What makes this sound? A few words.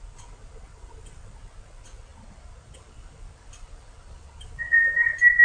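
clock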